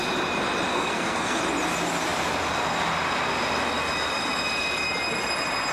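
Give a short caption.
An Alstom Citadis 302 electric tram running past close by.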